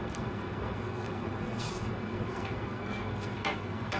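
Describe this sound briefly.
Scissors snipping through plastic fruit netting in scattered small clicks.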